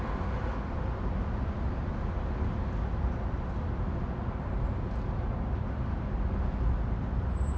In the middle church bell ringing.